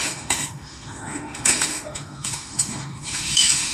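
Steel spoons and plates clinking as dishes are handled: a few scattered clinks, then a louder quick cluster near the end.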